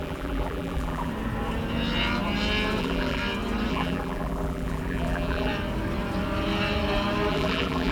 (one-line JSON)
{"title": "Silverstone Circuit, Towcester, UK - british motorcycle grand prix 2019 ... moto two ... fp2 ...", "date": "2019-08-23 15:10:00", "description": "british motorcycle grand prix 2019 ... moto two ... free practice two ... maggotts ... lavalier mics clipped to bag ... bikes often hitting their rev limiter ...", "latitude": "52.07", "longitude": "-1.01", "altitude": "158", "timezone": "Europe/London"}